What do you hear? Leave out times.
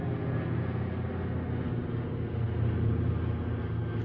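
Radial piston engines of a four-engine WWII bomber droning in flight overhead.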